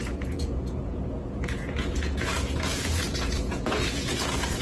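Paper rustling and crinkling as a white envelope is handled and the receipt inside it is drawn out, with a sharper rustle about three and a half seconds in, over a steady low hum.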